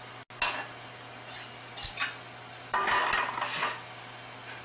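Metal pans and plates knocking and clattering on a kitchen range in several separate sharp strikes. The loudest comes about three seconds in and rings briefly.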